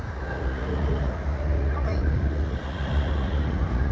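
Wind rushing over the on-board microphone of a Slingshot reverse-bungee ride capsule in motion: a loud, steady low rumble and hiss.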